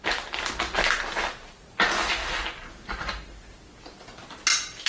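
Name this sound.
packaging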